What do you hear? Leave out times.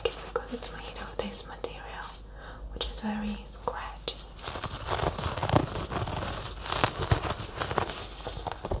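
Soft fluffy objects brushed and rubbed against the ears of a binaural microphone.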